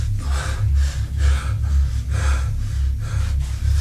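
A person breathing hard and fast, short gasping breaths at about two to three a second, over a steady low hum.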